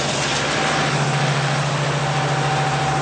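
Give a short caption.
Tractor engine running steadily while it drives the Vicon FastBale baler-wrapper combination during its automatic tying cycle.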